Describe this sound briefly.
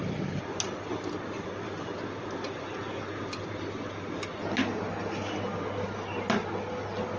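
A few short, sharp clicks from hands handling tools and parts during tractor servicing: three separate clicks.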